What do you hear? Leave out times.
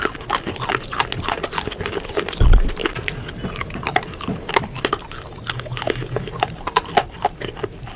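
Close-up eating sounds: crisp crunching bites into brittle pieces of baked clay pot and slate dipped in a soft paste, with chewing and wet mouth sounds between bites.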